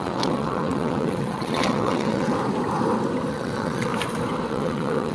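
Steady wind rush on the microphone with water lapping at a small inflatable boat, and a few faint, brief, sharp high sounds over it about a half, one and a half and four seconds in.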